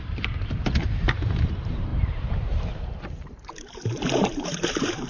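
Wind rumbling on the microphone with a few small clicks, then, after a cut, water splashing at the surface around a hand for about a second.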